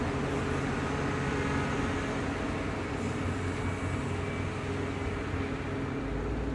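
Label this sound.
excavator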